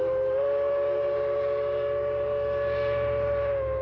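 Diesel locomotive's multi-chime air horn sounding a long held chord, starting abruptly. Its pitch dips slightly near the end.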